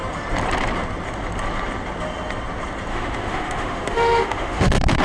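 Steady road-vehicle rumble, a short horn toot about four seconds in, then a sudden loud impact of a vehicle collision.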